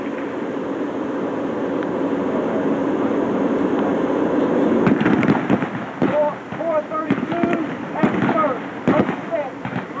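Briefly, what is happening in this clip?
Indistinct voices of soldiers over a rough, crackling background noise.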